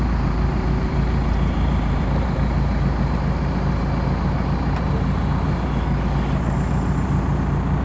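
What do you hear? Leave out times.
Backhoe's diesel engine running steadily as its hydraulic arm lifts a log.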